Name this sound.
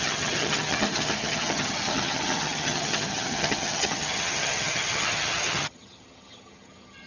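track machine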